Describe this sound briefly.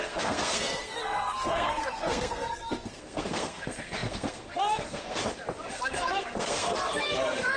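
Wrestlers and spectators shouting.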